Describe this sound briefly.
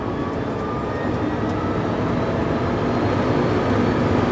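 Rimac Nevera electric hypercar accelerating flat out in reverse from a standstill.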